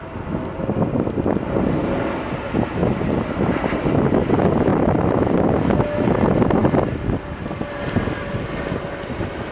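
Airbus A330's twin jet engines running as the airliner rolls out on the runway after touchdown, growing louder to a peak about four and a half seconds in and then easing off. Wind buffets the microphone throughout.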